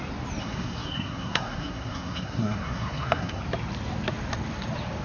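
Birds chirping in short whistled glides, with a few light clicks of a metal spoon against a steel mixing bowl as shredded green mango is tossed.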